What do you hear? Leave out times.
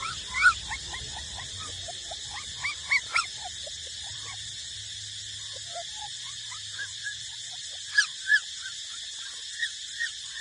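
Puppies whimpering and squeaking in many short, high calls.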